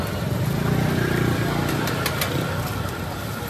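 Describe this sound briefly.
Busy roadside stall noise.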